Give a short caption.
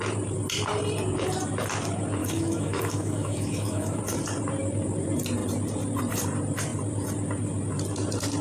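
A person eating food close to the microphone.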